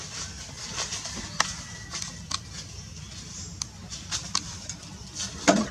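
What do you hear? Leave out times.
Dry fallen leaves crackling and rustling in scattered short, sharp clicks as macaques move over leaf-strewn sandy ground, with a steady low hum underneath.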